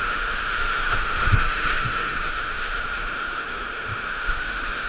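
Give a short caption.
Whitewater rapid rushing around a kayak as it runs through waves.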